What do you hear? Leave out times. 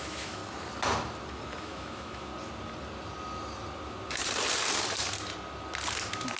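Kitchenware handled over a steady hiss: a few separate sharp knocks of a steel pot lid and pans.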